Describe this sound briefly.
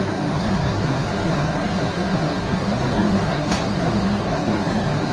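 Biesse Rover A CNC machining centre running, a steady machine hum with a constant tone.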